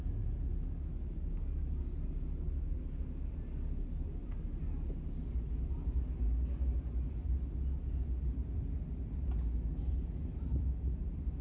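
Steady low rumble of vehicle engines as cars roll slowly past close by.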